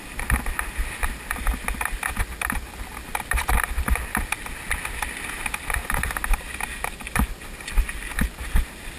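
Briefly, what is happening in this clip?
Mountain bike rattling and jolting down a rough dirt trail, heard through a helmet-mounted camera: a steady clatter of knocks and bumps, with low wind buffeting on the microphone that swells in places.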